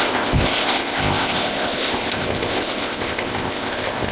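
Renault Duster driving slowly across rough, grassy ground: a low, uneven engine hum under a steady rushing noise. A short downward-sliding tone sounds about half a second in.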